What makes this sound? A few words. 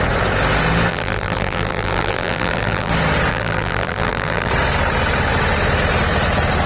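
tractor engine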